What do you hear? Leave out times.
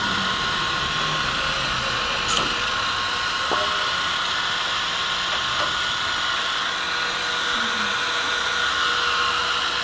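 A machine running steadily with a whine over a hiss, with a couple of light knocks.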